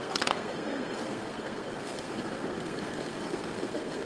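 Steady outdoor background noise on a station platform, with a brief clinking rattle about half a second in.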